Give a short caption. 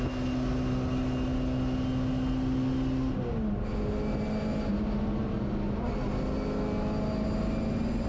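MG Metro race car's A-series four-cylinder engine running hard, heard from inside the cabin.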